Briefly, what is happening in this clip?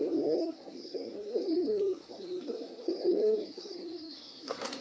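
A flock of domestic pigeons cooing over and over.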